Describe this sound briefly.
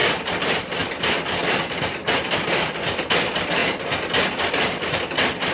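Motor-driven stamp mill pounding dried red chili pepper, its row of pestles rising and falling into the mortars. It keeps up a steady, fast knocking rhythm that sounds like a train running.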